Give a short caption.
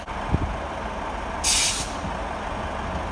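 Diesel multiple units at a station platform.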